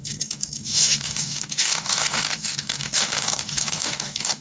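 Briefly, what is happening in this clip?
Foil Magic: The Gathering booster pack wrapper being torn open and crumpled by hand.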